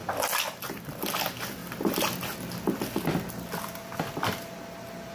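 Slime being squeezed and kneaded by hand, giving irregular wet squelches and crackling pops, busiest in the first three seconds and sparser after, with one sharper click near the end.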